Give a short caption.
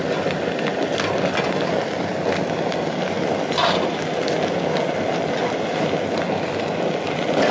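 A backpacking stove burning under a pan of frying meat, a steady rushing sizzle.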